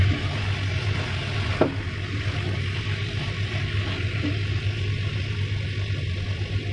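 Pork and tomato stew sizzling in a frying pan as it is stirred, with one sharp knock against the pan about one and a half seconds in and a low steady hum underneath.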